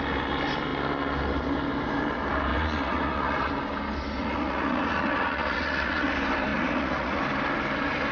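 Red light helicopter flying past, its rotor and engine a steady drone with a low rumble and slight swells in loudness.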